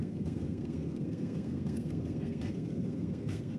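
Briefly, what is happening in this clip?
Steady low rumble of an Airbus A320-family jet airliner's engines and wheels, heard from inside the cabin as it rolls along the runway, with a few faint rattles.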